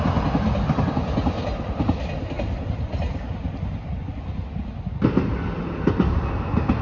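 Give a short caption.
A train passing by.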